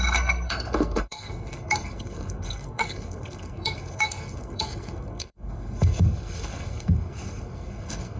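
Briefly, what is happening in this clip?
Kitchen food-prep sounds: scattered knocks and clinks of a knife, bowls and dishes on a wooden board and counter.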